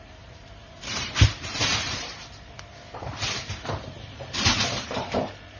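Three bursts of rustling and scuffling, with a soft thump about one and a half seconds in, from a kitten squirming on a lap and batting at a feather toy.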